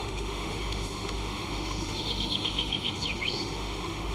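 Steady outdoor ambient noise with a bird singing a short, quick run of high chirps about two seconds in, ending in a couple of falling notes.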